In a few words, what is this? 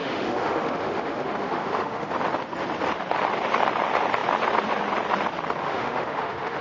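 wind noise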